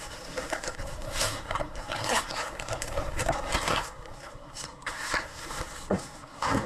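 Crinkling and tearing of trading card packaging as a box is opened and its foil pack handled, in a run of irregular crackles and clicks.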